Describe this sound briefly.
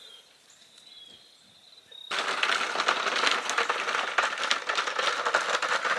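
Dry fallen leaves crunching underfoot for a moment.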